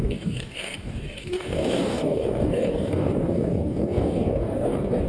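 Wind buffeting the microphone of a mountain bike rider's action camera during a fast descent, with the bike's tyres rumbling over wooden boardwalk slats. The noise eases for about a second just after the start, then comes back at full strength.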